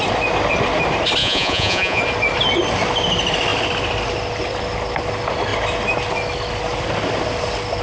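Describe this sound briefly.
Wild birds calling over outdoor bush ambience: a few short, falling whistled calls.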